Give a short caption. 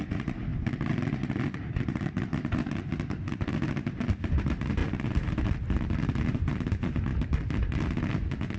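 Daytime fireworks display: aerial salutes and shells firing and bursting in a dense, continuous barrage of bangs and crackles over a low rumble, with no gaps.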